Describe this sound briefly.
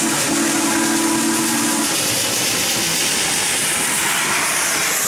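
Steam locomotive No. 734, a 2-8-0, working toward the listener with a steady hiss and exhaust noise.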